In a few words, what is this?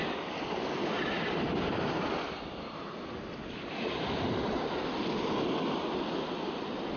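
surf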